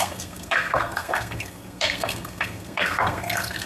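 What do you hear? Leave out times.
Wooden spoon stirring a thick stew of beef ribs and vegetables in a pressure cooker, with repeated small knocks and scrapes against the pot and wet squelching of the food.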